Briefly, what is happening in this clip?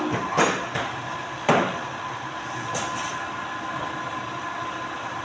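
Polar 115 paper guillotine cutter running with a steady machine hum, with a few sharp knocks and thuds as stacks of paper are handled and cut on its table.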